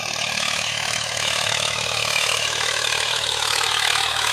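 Swaraj 855 tractor's three-cylinder diesel engine running steadily under heavy load as it drags a nine-tine tiller through hard-packed soil.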